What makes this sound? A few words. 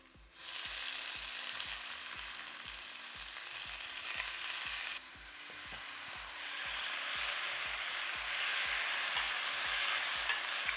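frying vegetables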